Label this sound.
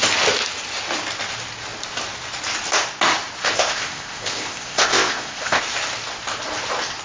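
bubble wrap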